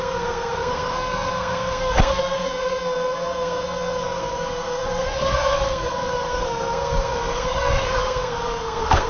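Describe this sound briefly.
Brushless motors and propellers of an Armattan F1-5 FPV racing quadcopter on Emax 2205 2300 kV motors, heard from the onboard camera: a steady whine that swoops up and down with the throttle a few times.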